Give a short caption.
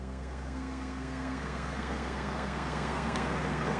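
A car approaching along a road, its tyre and engine noise growing steadily louder, over a low steady drone.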